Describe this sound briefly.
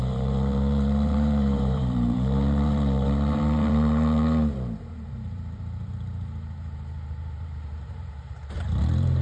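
Rock crawler buggy engine revving up and down under throttle as the buggy crawls over boulders.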